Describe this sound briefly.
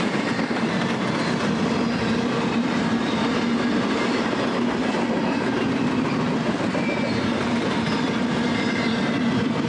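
Empty intermodal well cars of a long freight train rolling past at a steady speed, wheels running on the rails, with a steady low hum underneath.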